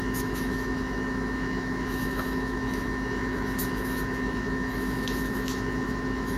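Steady low hum with a few faint light clicks of a plastic hair trimmer being handled and turned over in the hands.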